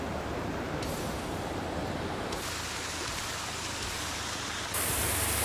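Steady rush of fast river water and rapids below a dam, with a strong low rumble; the hiss turns brighter about five seconds in.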